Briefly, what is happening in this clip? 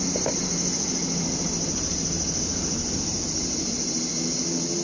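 Steady, high-pitched chorus of summer cicadas.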